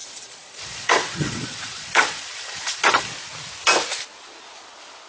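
A large bush knife chopping into a wooden pole: about half a dozen sharp chops roughly a second apart, then stopping.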